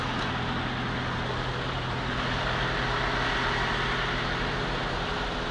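Semi-truck diesel engine idling steadily with an even low hum.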